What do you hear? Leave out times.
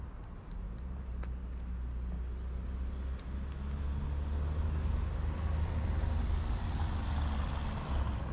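Road traffic.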